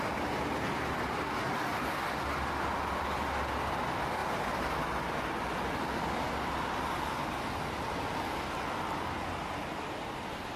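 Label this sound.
vehicle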